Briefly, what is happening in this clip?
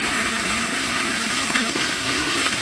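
Steady hum of idling engines and traffic with a constant low drone. A few light metal clinks from steel tins and lids handled on a steel counter.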